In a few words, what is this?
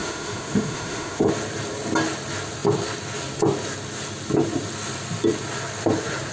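frying pan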